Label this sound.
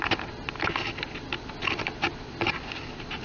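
clicks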